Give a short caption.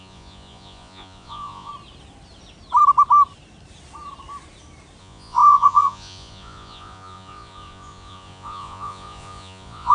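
Zebra dove (perkutut) calling.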